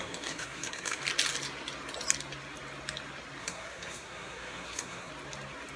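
A block of processed cheese being grated on a handheld flat metal grater: soft rasping scrapes with a few light clicks of the grater against the pot. A low steady hum runs underneath.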